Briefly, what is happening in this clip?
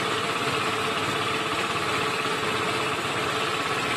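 Engine of a motorised outrigger boat (bangka) running steadily under way, with no change in speed.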